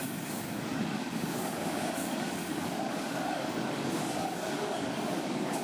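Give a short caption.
Florida East Coast Railway freight train's cars rolling past at speed, a steady, loud rumble and rattle of steel wheels on the rails.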